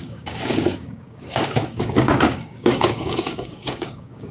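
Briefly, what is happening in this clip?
Rustling and light clicks and knocks of small things being handled and rummaged through.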